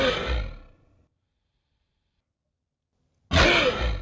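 Two dry human coughs played back slowed down, their speed lowered by 60 percent, so each comes out as a deep, growling, roar-like sound about a second long. One comes at the very start, the second about three and a half seconds in.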